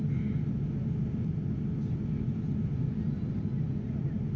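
Steady low roar of a Boeing 787 Dreamliner's cabin in flight, the engine and airflow noise heard from a window seat.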